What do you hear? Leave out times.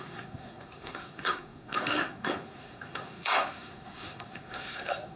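A few scattered sharp clicks and taps at an uneven pace.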